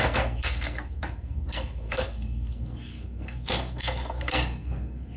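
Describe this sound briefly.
Scattered metal clicks and knocks as steel pedal cranks and fittings are handled on a trike's front wheel axle, over a low steady hum.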